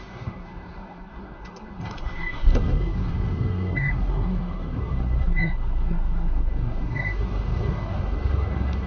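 2021 Infiniti QX50's 2.0-litre VC-Turbo four-cylinder engine starting about two and a half seconds in and then idling, the revs rising for a moment and settling back. A short high dashboard chime sounds four times, about every second and a half.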